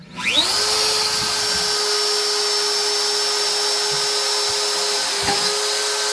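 DeWalt trim router on an X-Carve CNC spinning up with a quickly rising whine, then running steadily at full speed with a high whine and hiss.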